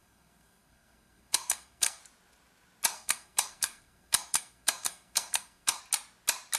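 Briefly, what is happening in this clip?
Small contactor clacking in and out as its coil lead is tapped by hand against a switching power supply's terminal.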